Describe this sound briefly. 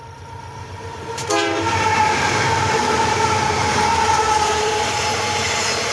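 Heavy freight train of GE AC44i and Wabtec ES44ACi diesel-electric locomotives approaching with a pulsing engine rumble that grows steadily louder.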